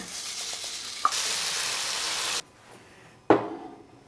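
Food sizzling in a frying pan as it is stirred, with a short clink about a second in and louder sizzling that cuts off abruptly. Near the end there is one sharp knock with a brief ring as a plate is set down on a table.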